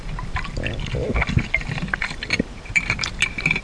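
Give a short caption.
Muffled underwater sound picked up by a camera in a waterproof housing: water moving and bubbling.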